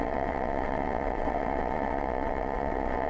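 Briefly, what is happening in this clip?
Carrier Infinity variable-speed heat pump outdoor unit running steadily in pump-down mode, pumping the refrigerant back into the outdoor unit with the liquid line closed. It is a constant rushing hum with several fixed tones in it.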